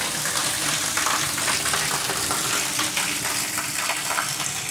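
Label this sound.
rain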